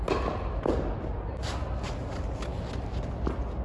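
Tennis balls hit by racket and bouncing on an indoor hard court, a few sharp knocks over light shuffling footsteps. Just before the end comes a loud racket strike as a jumping two-handed backhand (jackknife) is hit.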